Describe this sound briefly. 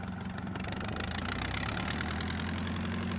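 Fishing boat's inboard engine running steadily.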